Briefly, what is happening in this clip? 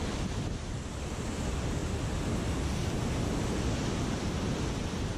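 Rough surf crashing and washing over the concrete blocks of a rock breakwall, with strong wind buffeting the microphone.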